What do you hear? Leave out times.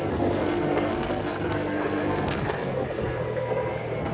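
Motorcycle engine running while riding through traffic, its pitch rising and falling several times with the throttle, over steady road and wind noise.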